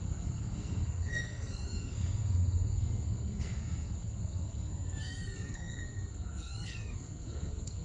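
Young kittens mewing: about four short, thin, high-pitched mews, each rising then falling in pitch, spaced a second or more apart.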